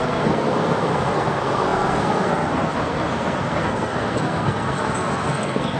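Steady running noise of a motorcycle riding through town traffic, heard on board the moving bike: an even rush of engine and road noise that holds level throughout.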